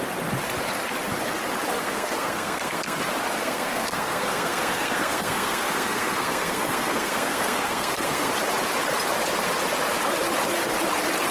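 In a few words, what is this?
stream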